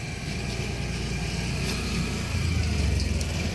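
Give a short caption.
Small battery-powered handheld fan blowing air onto charcoal to get the fire going.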